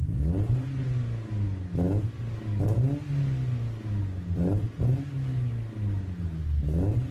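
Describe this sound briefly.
Two BMW 318i four-cylinder engines on aftermarket exhausts. First an E90 with a 335i rear exhaust section idles with two quick throttle blips.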